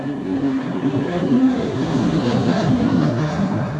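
Piper Seneca's twin turbocharged Continental TSIO-360 engines and propellers running as the aircraft passes low overhead, with a pulsing drone. The sound swells through the middle and the pitch drops slightly as it goes by.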